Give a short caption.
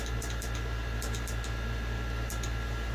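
Scattered faint light clicks, coming in small irregular clusters, over a steady low hum.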